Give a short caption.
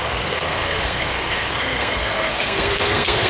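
Evening outdoor ambience: a steady, high, pulsing insect trill throughout.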